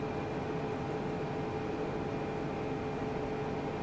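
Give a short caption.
A steady machine-like drone with hiss and two held tones.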